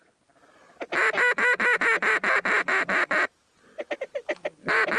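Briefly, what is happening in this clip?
Duck quacking.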